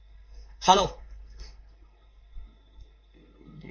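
A man sneezes once about a second in: a short, loud voiced burst with a hissing edge, close to the headset microphone. A softer low rustle follows near the end as he covers his face with his hand.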